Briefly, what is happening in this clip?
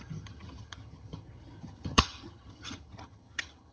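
Flat screwdriver prying at the plastic housing of an HP CR278A printhead cleaning cassette: irregular sharp clicks and knocks of metal on plastic as the lid's clips are levered up.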